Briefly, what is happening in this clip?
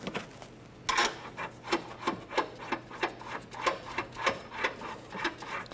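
Gloved hand working in a plastic cowl opening, spinning steel strut-mount nuts onto their studs by hand: a few scattered clicks.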